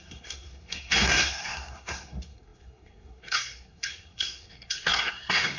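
Hawkins stainless steel pressure cooker being opened after its pressure has dropped: the lid is unlocked and lifted off with sharp metal clicks and clanks, the loudest a half-second clatter about a second in, then a few lighter metallic knocks.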